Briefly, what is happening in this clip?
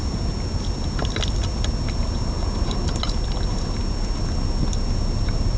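A red fox nosing into plates of food and starting to eat, heard as scattered small clicks and ticks over a steady low rumble. A faint constant high whine runs underneath.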